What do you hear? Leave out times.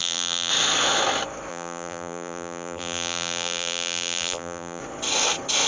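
Iroko spindle blank spinning on a wood lathe while a turning tool cuts it to shape. The tool's cut makes a loud scraping rush that starts and stops with each pass, and between passes the lathe runs with a steady hum.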